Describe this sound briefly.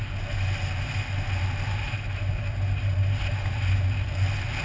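A car driving along a highway.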